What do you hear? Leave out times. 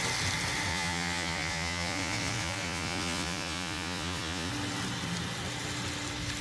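N scale model freight train running past on its track.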